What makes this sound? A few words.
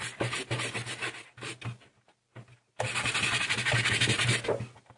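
brush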